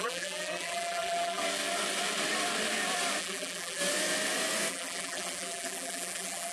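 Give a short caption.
A pack of motocross bikes revving at the starting gate, their engine notes wavering against each other.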